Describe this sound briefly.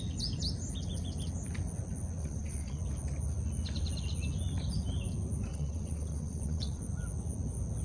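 Songbirds singing in several short bouts of chirps and trills. Under them runs a steady high insect drone and a steady low rumble.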